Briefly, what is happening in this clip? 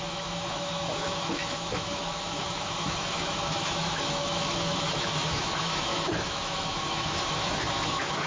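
GWR Hall class steam locomotive standing in steam over the pit, giving a steady hiss, with scattered light metallic knocks and clicks from work on its underside.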